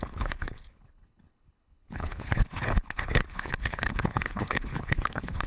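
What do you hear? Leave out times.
GoPro camera strapped to a running dog's back, jostled with every stride: a dense, uneven clatter of knocks and rubbing as the dog runs over path and grass.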